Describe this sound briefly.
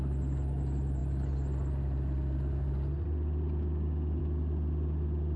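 Mini excavator's diesel engine running steadily.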